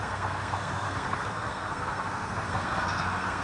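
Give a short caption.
Steady, distant jet engine noise from an Airbus A320 at low power as it turns on the runway, with a few short bird chirps over it.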